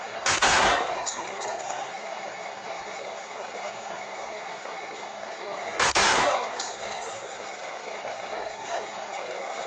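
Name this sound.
gunshot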